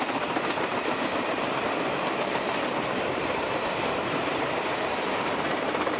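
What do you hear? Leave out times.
Cars of a long passing train rolling by at steady speed, the steel wheels clicking over the rail joints in a fast, even rhythm.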